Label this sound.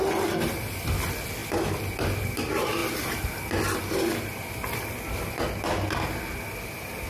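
frying pan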